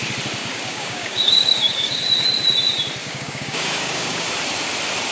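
Small motorcycle engine running at low revs on a rough dirt trail, its firing pulses steady, over the even hiss of a running stream. A thin high tone sounds for about a second and a half near the middle.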